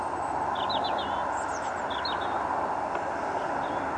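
A steady outdoor rushing noise that swells slightly, with a few short, quick bird chirps about one and two seconds in.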